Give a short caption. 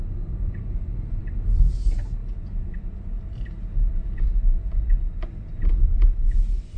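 Low road and tyre rumble heard from inside a Tesla Model Y's cabin as it turns off the road.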